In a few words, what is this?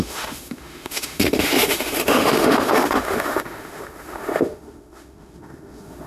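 snow shovel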